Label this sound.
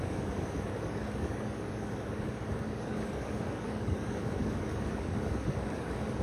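machinery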